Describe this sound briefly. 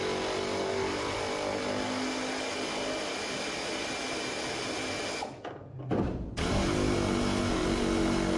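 Power tool running steadily as it backs out a hidden body bolt behind the rocker panel of a 1971 Chevy K5 Blazer.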